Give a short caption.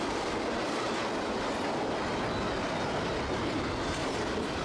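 CSX intermodal freight train's cars rolling past at speed: a steady, loud rumble of wheels on rail with continuous clickety-clack over the rail joints.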